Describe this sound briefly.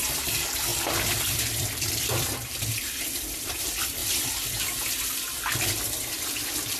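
Kitchen tap running into a stainless steel sink as dishes are rinsed by hand, with occasional sharp knocks and clatters as a rectangular pan and a steel pot are handled.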